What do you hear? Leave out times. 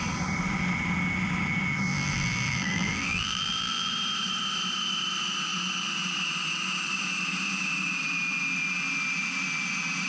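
Superconducting MRI magnet's cryostat venting boiled-off liquid helium during a forced rapid warm-up (quench): a loud, steady rushing hiss with a high whistle that slowly falls in pitch.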